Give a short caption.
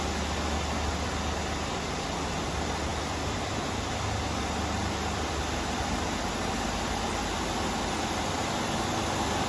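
Scania G400 tipper truck's turbocharged diesel engine idling steadily, a low even hum.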